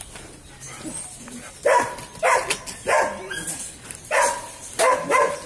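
Dog barking: quiet at first, then a run of about seven short barks from about two seconds in.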